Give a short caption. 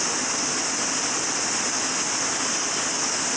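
Steady, high-pitched drone of forest insects, unbroken and with no bird calls.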